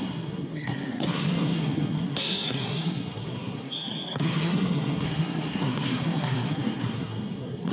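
Indoor volleyball play in a large echoing gym: a steady loud hiss of room noise, broken by a few sudden hits about a second and a half, four and seven and a half seconds in, and brief high squeaks of sneakers on the wooden court.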